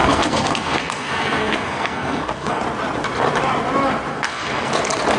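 Roller hockey play: a steady rolling noise of skate wheels on the rink floor with frequent sharp clacks of sticks striking the puck and the floor, and a few players' voices.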